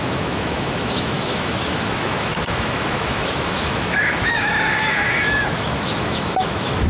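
A rooster crowing once, a drawn-out call of about a second and a half starting about three and a half seconds in, over the steady hiss of ocean surf.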